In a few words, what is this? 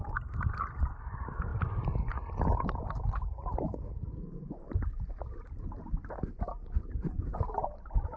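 underwater water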